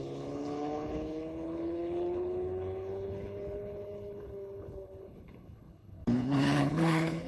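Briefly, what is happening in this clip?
Supercar engines: a deep steady idle.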